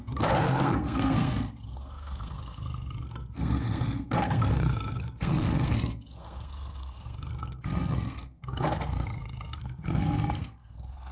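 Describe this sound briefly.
Lion roaring.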